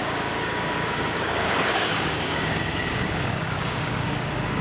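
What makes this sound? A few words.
vehicle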